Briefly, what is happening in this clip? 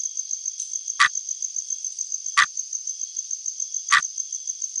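Night ambience of crickets chirping in a steady, high, rapidly pulsing trill.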